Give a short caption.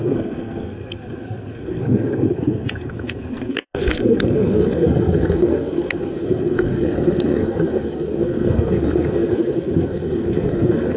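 Muffled underwater rumbling and gurgling picked up by a submerged camera.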